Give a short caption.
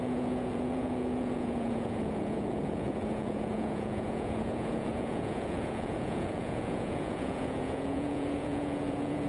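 Onboard sound of a Carbon-Z Cub RC plane in flight: its electric motor and propeller hum under a heavy rush of air over the camera.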